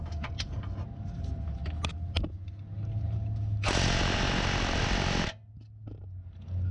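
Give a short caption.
Impact wrench hammering on a motor-mount bolt in bursts.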